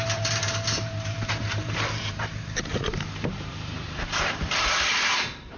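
Irregular knocks and scraping of hand-tool work on a building site, with a louder rasping scrape about five seconds in.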